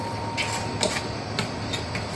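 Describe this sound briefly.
Spoon stirring a thick mashed-pumpkin mixture in a glass bowl, with small irregular clicks of the spoon against the glass over a faint steady low hum.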